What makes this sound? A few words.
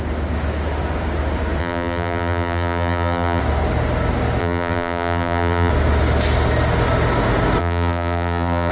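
freight train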